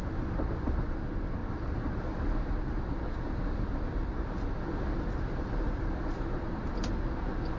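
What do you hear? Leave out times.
Steady road noise inside a car cruising at freeway speed: tyre and engine noise heard through the cabin, with a few faint clicks.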